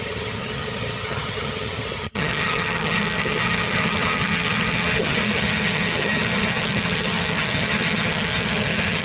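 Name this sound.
fire engine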